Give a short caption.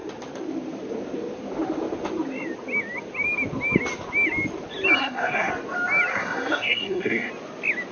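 Domestic pigeons cooing over and over in low, rising-and-falling calls, with a run of high, quick chirps from other birds over them.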